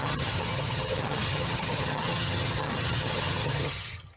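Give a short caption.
Chevrolet 350 small-block V8 being started.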